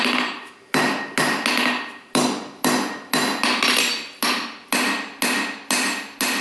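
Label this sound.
hammer on anvil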